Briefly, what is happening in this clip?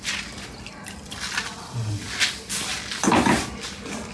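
Light kitchen clatter: scattered clicks and knocks from handling things at the stove.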